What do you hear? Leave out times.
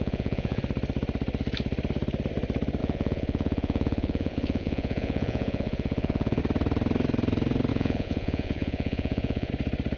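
Dirt bike engine running along a trail, its revs rising and falling with the throttle.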